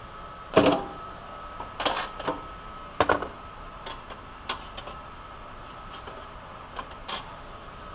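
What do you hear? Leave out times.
Metal clicks and clanks of pliers working at the pivot of a steel windshield wiper linkage.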